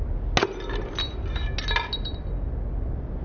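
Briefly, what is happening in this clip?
Brittle objects shattering.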